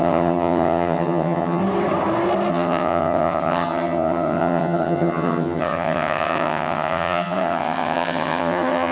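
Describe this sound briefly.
Several drift cars, Nissan 350Zs among them, sliding in tandem: their engines rev up and down, overlapping one another, while their tyres skid and squeal.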